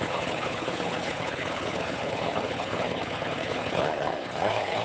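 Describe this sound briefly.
Homemade engine-driven circular saw ripping a short log into boards, the engine and blade running continuously with the pitch rising and falling as the blade is loaded in the cut.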